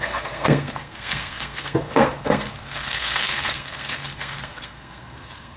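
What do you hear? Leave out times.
Cardboard box packaging being opened and unwrapped by hand, with honeycomb kraft wrapping paper crinkling and rustling.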